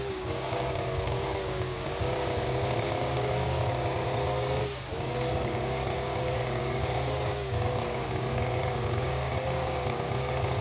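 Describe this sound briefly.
Backpack brush cutter's small petrol engine running at high speed while it cuts grass.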